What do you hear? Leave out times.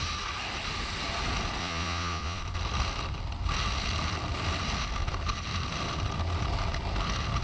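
Freefall wind rushing over a skydiver's camera microphone: loud and steady with a deep buffeting rumble, jumping up in level just as the jumper leaves the aircraft door.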